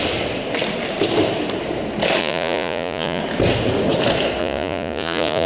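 Hockey skate blades scraping the rink ice in repeated strides, heard as short bursts of hiss, with a few sharp knocks on the ice; the loudest knock comes about three seconds in.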